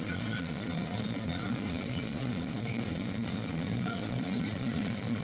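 Darshan 9000 combine harvester running steadily as it harvests, a low, even drone.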